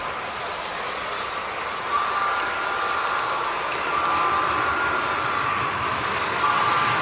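HO-scale model coal train rolling along the track, heard from a car riding in the train: a steady rattling rush of wheels on rail. From about one and a half seconds in, high steady tones come and go three times over it.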